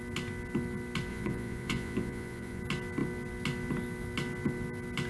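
Steady electrical hum made of several held tones, with faint regular ticking, about three ticks a second.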